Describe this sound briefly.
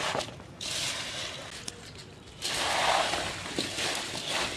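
Bare hands tossing and mixing cut raw mango pieces coated in pickle spices in a large metal bowl: irregular rustling and scraping of the pieces against each other and the bowl, with a few sharp knocks.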